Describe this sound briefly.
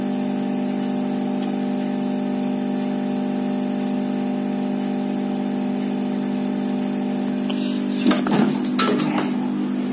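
Hot air gun's blower motor running with a steady hum, heating the earbud's plastic shell to soften its glue.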